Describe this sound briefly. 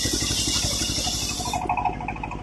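Circular saw blade ripping lengthwise through a teak beam.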